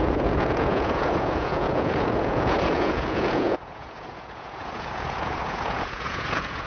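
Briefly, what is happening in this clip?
Wind rushing over the microphone of a moving motorcycle, mixed with road and engine noise, a steady rumbling hiss that jumps louder or quieter abruptly a few times.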